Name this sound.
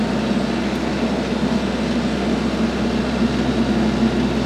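tractor engine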